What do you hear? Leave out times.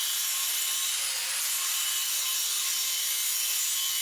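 Stick welding on steel pipe with a cellulose 6010/8010 electrode.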